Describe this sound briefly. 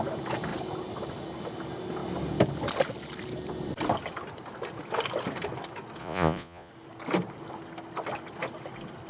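Water lapping and slapping against a small fishing boat's hull, with frequent irregular knocks and a faint steady hum.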